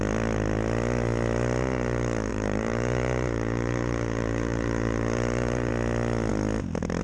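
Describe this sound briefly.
Snowmobile engine running under throttle through deep snow, its pitch rising and falling gently with the throttle.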